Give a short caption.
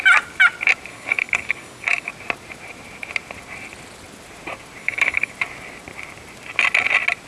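Hand-held friction turkey call worked in short runs of sharp, scratchy hen-like notes.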